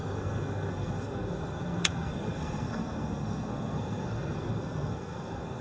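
Engine and road noise heard from inside a moving vehicle's cabin: a steady low hum, with a single sharp click about two seconds in.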